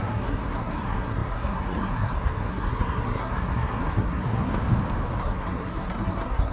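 Steady city-centre ambience: a low hum of distant traffic, with a few faint ticks.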